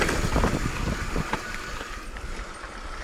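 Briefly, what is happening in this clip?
Mountain bike descending a rough bike-park trail: wind buffeting the camera microphone and tyres rumbling over dirt and rock, with frequent rattles and knocks from the bike.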